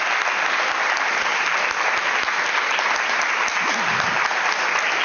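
Audience applauding steadily: many hands clapping together in a dense, even patter after a lecture ends.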